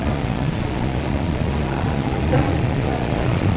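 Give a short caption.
Shopping-mall background: indistinct voices over a steady low hum, with no single event standing out.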